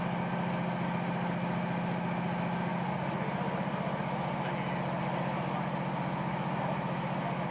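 Airport fire truck's diesel engine running steadily, a low drone with a fast even pulse that eases slightly about three seconds in.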